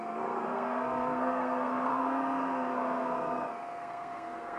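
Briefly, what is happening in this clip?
Trophy truck's engine running under load at speed, heard from inside the cab.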